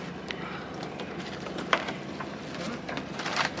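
A small boat's outboard motor idling as a quiet, steady low hum, with a few faint clicks and knocks as a crab trap's rope is hauled in hand over hand.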